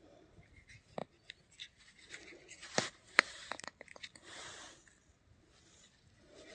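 Horse chestnut husk being prised apart by hand, giving a few faint sharp cracks and light rustling as the fleshy shell splits away from the conkers.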